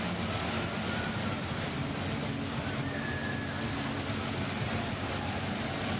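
Volvo FH pulling truck's diesel engine running steadily with the truck standing still after its pull, under a loud, steady rushing noise.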